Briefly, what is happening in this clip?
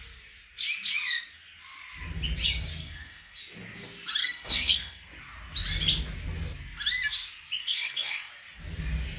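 Caged songbirds, European goldfinches and canaries, chirping and twittering in short, quick phrases that repeat throughout.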